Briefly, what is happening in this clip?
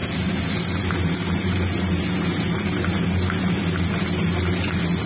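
Besan-battered stuffed green chillies deep-frying in hot oil in a frying pan: a steady sizzle with scattered small pops and crackles, over a low steady hum.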